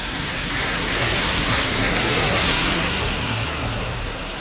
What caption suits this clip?
Sound effects > Vehicles
Bus engine sound